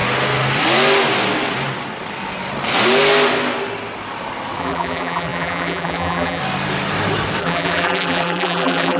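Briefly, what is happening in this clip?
Monster truck engine revving again and again, its pitch climbing and falling.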